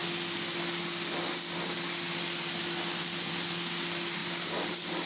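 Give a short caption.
Gravity-feed compressed-air spray gun hissing steadily as it sprays primer onto car bodywork, with a steady low hum underneath.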